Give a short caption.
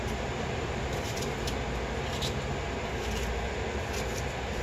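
Small knife cutting pieces off a fresh apple held in the hand: short crisp cuts at irregular intervals, over a steady background hiss.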